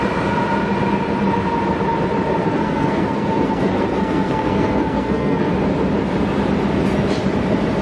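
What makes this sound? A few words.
freight train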